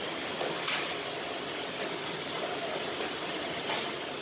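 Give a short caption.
Packing-line conveyors and machinery running with a steady mechanical noise, broken by a handful of sharp clacks at irregular intervals.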